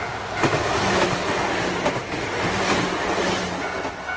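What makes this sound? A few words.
crossing bell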